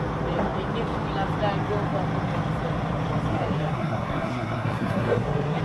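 Heavy truck's diesel engine running at a steady drone as the truck drives, with voices over it.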